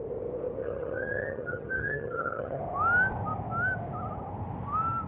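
A person whistling a tune in short, sliding notes that mostly rise, with a few quick warbles, over steady background noise.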